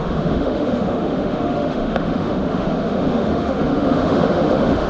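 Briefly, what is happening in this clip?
Whitewater rapids rushing steadily around a kayak running the river, heard close up.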